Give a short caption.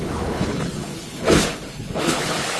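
Hot water extraction carpet wand spraying and sucking as it is drawn over carpet: a steady hiss over the rush of the vacuum.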